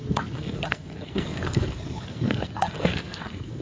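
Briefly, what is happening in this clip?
Seawater sloshing and lapping around a person wading chest-deep, with irregular small splashes.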